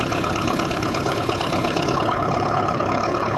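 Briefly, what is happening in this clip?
1954 Ferguson TED-20 tractor's four-cylinder TVO engine running steadily under load, pulling a two-furrow plough through the soil, heard from the driver's seat.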